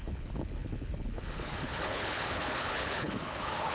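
Wind buffeting the microphone on a ship's open deck at sea, a steady low rumble. From about a second in, a wider hiss of wind and sea joins it.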